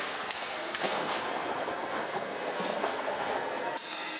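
Loud, steady echoing din of a crowd in a gymnasium around wrestling rings, with a sharp knock about a second in from action in the ring.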